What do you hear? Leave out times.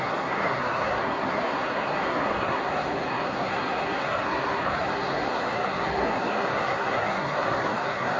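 Hand-held gas blowtorch on a screw-on cartridge burning at full flame close to the microphone.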